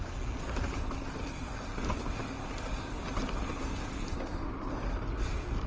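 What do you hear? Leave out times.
Mountain bike riding along a dirt singletrack: wind buffeting the microphone over the tyres rolling on the trail, with a few faint knocks from the bike.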